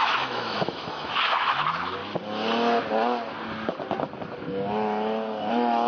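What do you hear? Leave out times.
BMW E36 320i rally car's straight-six engine revving hard. Its pitch climbs through each gear and drops at every upshift, heard over three separate passes.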